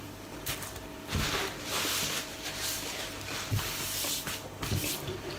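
Refrigerator compressor humming steadily in the room, with a few soft knocks and rustles from chewing and handling flaky pastry.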